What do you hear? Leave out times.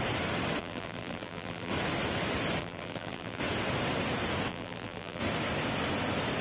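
Steady rush of a waterfall, an even wash of falling water with no other sound.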